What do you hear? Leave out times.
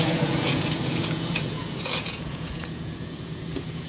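A knife scraping and prying inside a hard-shelled wood apple (bel), in short faint scrapes, over a steady low hum that fades away.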